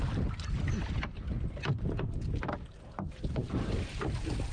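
Wind rumbling on the microphone aboard a small boat, with a string of short, sharp knocks and clicks scattered through.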